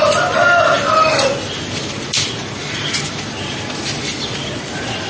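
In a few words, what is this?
rooster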